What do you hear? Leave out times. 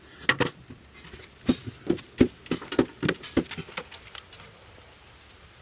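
Hand-tool work in a dug-out earthen chamber.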